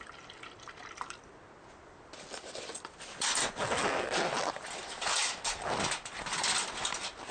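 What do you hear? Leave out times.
Stainless-steel cookware set down and clinking on a metal mesh table.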